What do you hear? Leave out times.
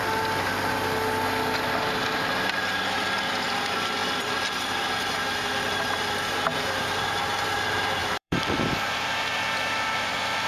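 Fendt 900 Vario tractor working in the field with a front seed hopper and a folding power-harrow drill, its engine running steadily under load with a steady whine over the engine noise.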